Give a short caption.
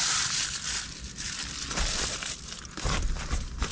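Handling noises: clinks, knocks and rustling of objects being moved about.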